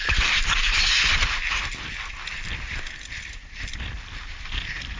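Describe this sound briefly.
Crampon-shod boots crunching step by step in snow, with wind buffeting the microphone.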